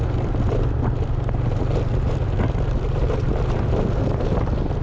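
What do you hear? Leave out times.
Small automatic scooter running steadily while ridden over a bumpy dirt track, with wind rumbling on the microphone and frequent small knocks and rattles from the ride.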